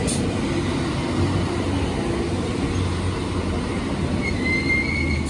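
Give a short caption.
Sydney Trains C set, a chopper-control double-deck electric train, moving past along the platform: a steady rumble of wheels on the track.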